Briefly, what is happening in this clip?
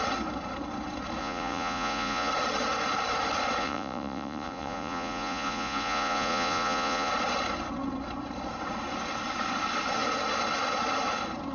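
Eureka PowerSpeed vacuum cleaner running with a surging sound.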